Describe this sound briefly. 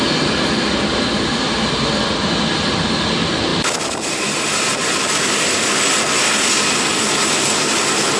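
Air France Airbus A380's four Engine Alliance GP7200 jet engines running at taxi power as it rolls past close by, a steady loud rumble and hiss.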